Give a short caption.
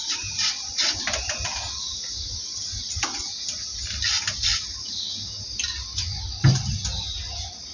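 Aerosol spray paint can hissing in many short bursts as white paint is sprayed along a paper edge.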